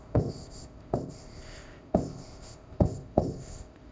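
Stylus writing by hand on a tablet screen: sharp taps as the tip touches down for each stroke, with light scratching between them, at an irregular pace of about one to two taps a second.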